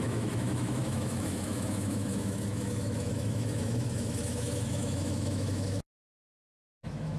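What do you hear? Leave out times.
Classic V8 muscle cars idling and pulling past one after another at low speed, a steady low exhaust rumble.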